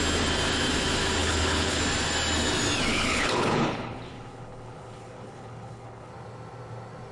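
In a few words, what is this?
power tool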